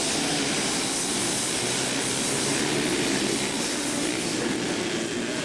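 A pack of racing three-wheeler ATC engines at full throttle as the field leaves the start line and accelerates away, many engines blending into one dense, steady noise. The sound brightens sharply just after the start as the engines open up together.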